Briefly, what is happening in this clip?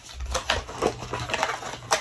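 Small white cardboard box being handled and opened: a run of short rustles and scrapes.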